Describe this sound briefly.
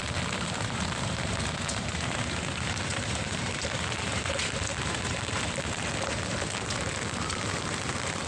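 Steady rain falling on the leaves of garden plants: an even hiss full of many small drop hits.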